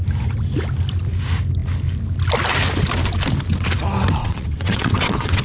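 Water sloshing and splashing around a kayak over a steady low rumble. The splashing turns busy and crackly about two seconds in.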